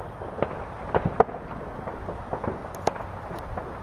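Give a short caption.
Fireworks going off: a scatter of sharp bangs and pops at irregular intervals over a low rumble.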